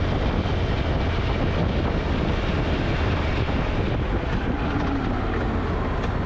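Adventure motorcycle being ridden along the road: a steady roar of wind buffeting the bike-mounted camera's microphone over the engine's running.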